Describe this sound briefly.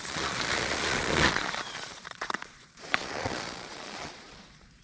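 A gust of wind buffeting the microphone.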